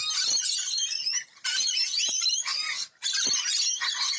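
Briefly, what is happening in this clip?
A flock of rainbow lorikeets screeching and chattering continuously while crowding a feeder, many shrill calls overlapping.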